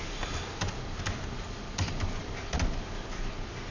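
Computer keyboard typing: separate, irregularly spaced keystrokes.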